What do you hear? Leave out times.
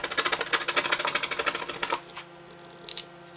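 Wood chisel scraping and paring the bottom of a groove in a plywood block.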